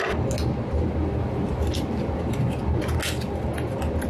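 Small paper seed packet being handled and opened: a loud paper crackle at the start, then a few short sharp clicks, like scissors cutting the packet.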